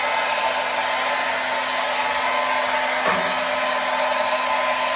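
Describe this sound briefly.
Handheld hair dryer running steadily, a constant rush of air with a steady whine, as it blows wet acrylic paint across a poured surface.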